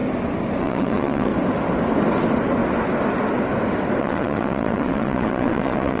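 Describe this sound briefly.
Erupting Cumbre Vieja volcano.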